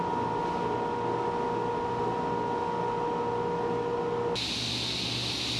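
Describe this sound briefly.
A steady machine hum holding one pitch.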